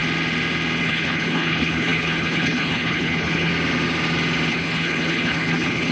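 Kubota R1-301 combine's diesel engine running at a steady speed, loud and unchanging.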